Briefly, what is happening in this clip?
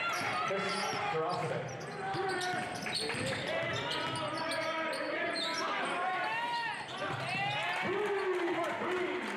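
Basketball bouncing on a hardwood gym floor during live play, amid indistinct calls and voices of players and spectators.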